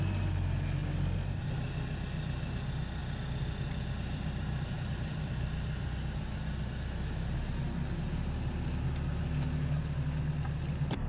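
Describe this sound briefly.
Forklift engine running and revving as it unloads crates from a flatbed trailer, its pitch rising and falling.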